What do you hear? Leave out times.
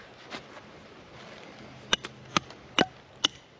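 Small hatchet chopping repeatedly into a hard persimmon branch.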